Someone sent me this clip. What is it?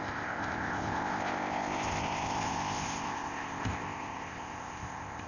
Sound effects > Vehicles
car rain 06
car, engine, rain, vehicle